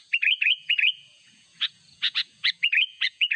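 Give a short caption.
Sooty-headed bulbul calling.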